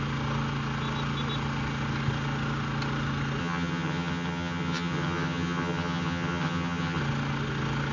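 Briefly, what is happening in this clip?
A small engine running steadily with a constant, even hum.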